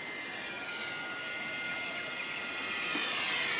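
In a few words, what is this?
RC plane motor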